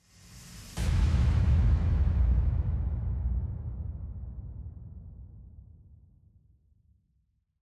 Sound effects > Other
Cinematic Rising Hit
movie, rising, cinematic, trailer, impact